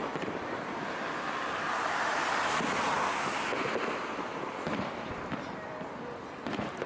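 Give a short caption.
Fireworks display: a continual run of bangs and crackles from bursting aerial shells, over a constant background noise.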